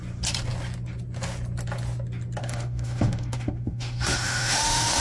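Electric screwdriver backing out a screw from a printer's main board. A couple of sharp clicks and knocks come first, then near the end the motor spins up and runs with a steady whine.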